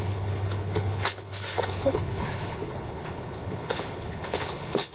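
Scattered light clicks and taps from an ice-fishing rod and reel being handled, with a sharper tap near the end. A low steady hum underneath stops about two seconds in.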